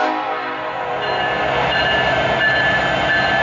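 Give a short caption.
Norfolk Southern diesel locomotive sounding its horn in two blasts.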